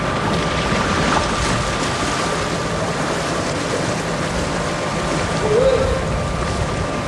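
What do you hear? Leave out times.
Water splashing and sloshing around a killer whale moving beside a person standing in shallow pool water, over wind noise on the microphone. A thin steady hum runs under it.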